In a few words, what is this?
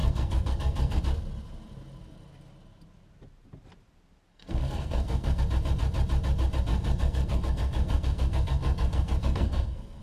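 car starter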